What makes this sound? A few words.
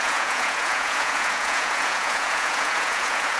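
audience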